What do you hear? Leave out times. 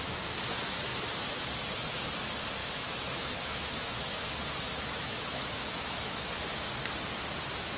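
Steady rush of fast-flowing water in a mountain torrent: a loud, even hiss with no distinct splashes.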